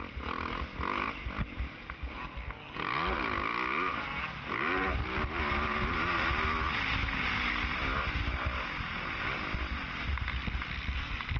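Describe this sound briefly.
Motocross bike's single-cylinder engine heard onboard at race speed, revving up and down as the throttle is opened and rolled off through the turns, with wind rush on the microphone.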